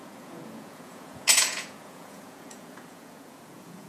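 A single short, sharp clink of a small hard object being knocked or set down, about one and a half seconds in, over faint room hiss.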